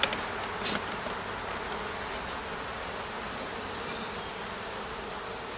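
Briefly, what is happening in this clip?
Honey bees buzzing in a steady hum around an opened wooden beehive.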